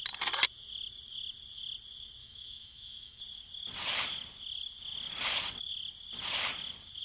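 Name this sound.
sand scooping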